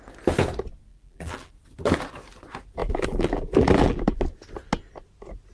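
Handling noise: a series of irregular knocks and clicks with stretches of rustling, as things are moved about and set down.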